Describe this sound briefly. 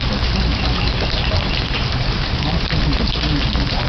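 Light rain pattering and dripping: a steady hiss dotted with many small irregular ticks.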